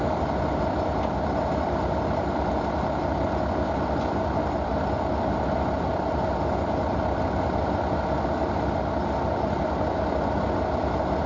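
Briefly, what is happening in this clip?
Diesel locomotive engine running steadily, an unbroken drone that holds the same level throughout.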